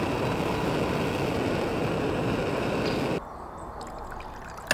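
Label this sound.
camping stove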